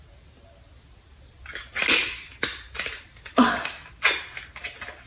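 A few faint, sharp clicks and rustles of a small cardboard packaging box and a lip gloss tube being handled. They start about two seconds in, after a near-quiet opening.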